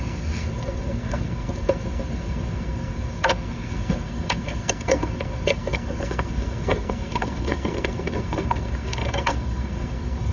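Scattered light clicks and taps of a plastic cap cover being seated and pressed onto a Hayward pool pump's drive housing, over a low steady background.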